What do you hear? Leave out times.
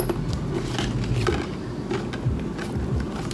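Michael Kors satchel being handled and opened: light clicks and rubbing from its hardware and wrapped handles as a hand reaches inside.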